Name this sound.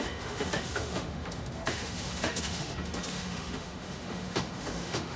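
passenger train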